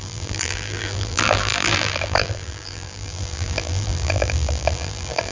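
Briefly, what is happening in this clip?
Metal parts of an electric brake motor being handled and set down on a workbench during disassembly: irregular clunks, knocks and clinks in scattered bursts.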